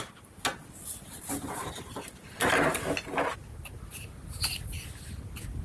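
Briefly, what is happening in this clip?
Close handling of a thin metal wire against a carved wooden handle: scattered light clicks and taps.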